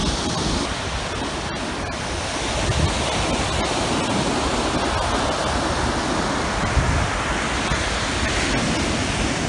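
Ocean surf breaking and washing up the beach: a steady rush of noise.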